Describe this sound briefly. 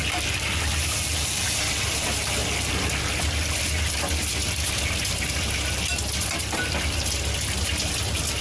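Eggs sizzling in hot oil in a wok, with fine spattering crackles throughout, over a steady low rumble.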